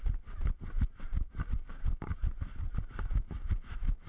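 A runner's footfalls thudding steadily, about three strides a second.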